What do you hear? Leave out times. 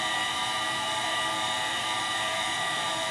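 Celestron CGX equatorial mount's motors whining steadily at full slew speed.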